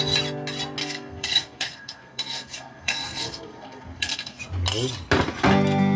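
A spoon scraping and clinking against a bowl as its contents are emptied into a cooking pan, in a run of short, irregular scrapes and knocks.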